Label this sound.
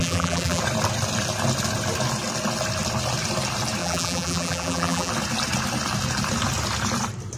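water tap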